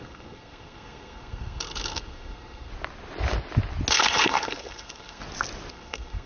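Thin ice on a frozen pool being cracked and broken up. There is a short crunch about one and a half seconds in, a louder crackling break about three and a half seconds in, then a few sharp ticks of ice pieces.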